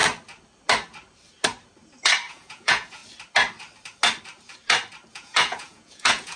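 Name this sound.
hammer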